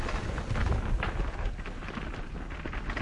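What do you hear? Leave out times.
Wind rumbling on the microphone of a camera worn on a mountain bike ride down a dirt forest trail. Steady scattered clicks and crackles run through it, from the tyres on dirt and the bike rattling over rough ground.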